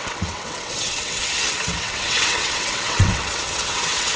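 Beaten eggs sizzling in hot oil in a frying pan while a spatula scoops and pushes them around, the sizzle showing the pan is hot enough. A few soft taps and one sharper knock about three seconds in, the spatula against the pan.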